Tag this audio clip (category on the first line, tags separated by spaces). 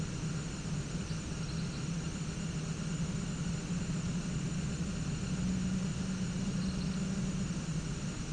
Soundscapes > Nature
nature modified-soundscape raspberry-pi natural-soundscape phenological-recording artistic-intervention sound-installation Dendrophone alice-holt-forest weather-data soundscape field-recording data-to-sound